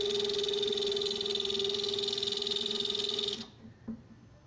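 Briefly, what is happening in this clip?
Tiny electric motor built into a customised, mechanised Hot Wheels toy car, buzzing steadily at one fixed pitch.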